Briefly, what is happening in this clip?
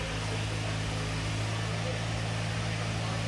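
Mazda MX-5's 1.8-litre four-cylinder engine on a chassis dyno run.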